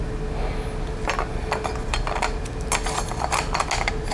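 Scattered light clicks and taps of hard plastic and metal flash accessories being handled and taken apart, with a few sharper clicks near the end, over a faint steady hum.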